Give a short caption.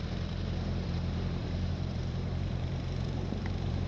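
An engine runs steadily as the vehicle pushes through deep floodwater. Water rushes and splashes against its side throughout.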